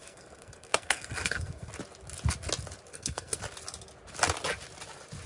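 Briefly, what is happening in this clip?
Plastic packaging and bubble wrap crinkling and rustling with irregular crackles as a padded parcel is pulled open by hand.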